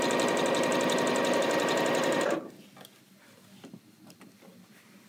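Sewing machine stitching a quilt seam at a steady, fast rate, then stopping abruptly with a click nearly two and a half seconds in. After that there are only faint scattered ticks.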